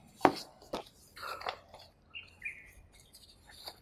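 Paper rustling and a few sharp taps as printed sheets are handled, with a couple of short, faint bird chirps around the middle.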